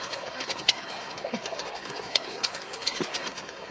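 Scissors snipping through corrugated cardboard, a run of sharp irregular clicks, with a pigeon cooing in the background.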